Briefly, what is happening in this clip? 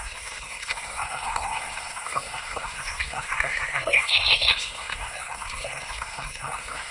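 A small stream trickling and babbling steadily.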